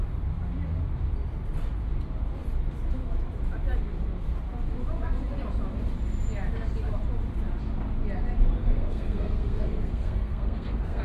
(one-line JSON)
{"title": "Gloucester Rd./Chain Alley, Oxford - bus station ambience", "date": "2014-03-11 14:20:00", "description": "waiting for someone at Oxford bus station\n(Sony D50, OKM2)", "latitude": "51.75", "longitude": "-1.26", "timezone": "Europe/London"}